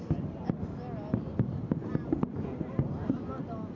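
Fireworks display going off: a quick irregular string of bangs and crackles, about three a second, under the chatter of a crowd of onlookers.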